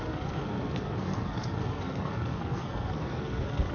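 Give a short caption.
City street traffic: heavy vehicles' engines running and idling under a steady wash of road noise.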